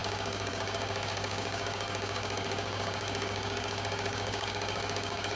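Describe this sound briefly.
Film projector running.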